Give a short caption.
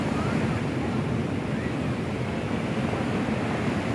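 Steady rush of sea waves breaking on the shore, mixed with strong wind blowing across the phone's microphone.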